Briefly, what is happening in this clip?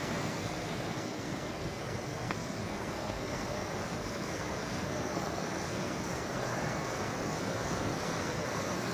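Water rushing and splashing down between boulders in a small rocky waterfall: a steady, even rush whose tone shifts a few times.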